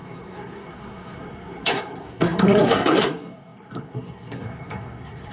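A metal grate being set down into a metal ammo-can gasifier body and seated on its support rails. There is a sharp metallic clank about one and a half seconds in, then about a second of rattling and scraping, then a few light clicks.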